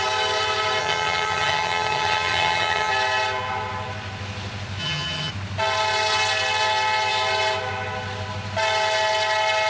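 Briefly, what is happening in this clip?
Diesel freight locomotive's horn sounding for a grade crossing: several long blasts, a short one.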